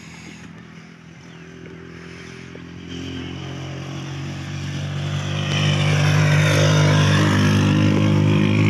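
A vehicle engine running steadily, growing louder over several seconds as it draws near, loudest from about two-thirds of the way through.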